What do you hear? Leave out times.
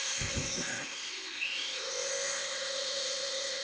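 Dremel rotary tool with a cutoff wheel spinning up to a steady high whine and grinding a notch into the lip of a metal pistol magazine in several short passes.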